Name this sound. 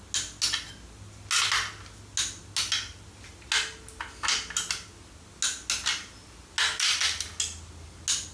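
ratchet wrench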